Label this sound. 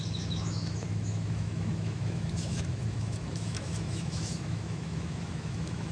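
bird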